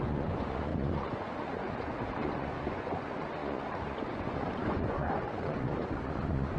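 Wind buffeting the microphone on an open mountainside: an irregular, rumbling rush of noise, heaviest in the low range, rising and falling in gusts.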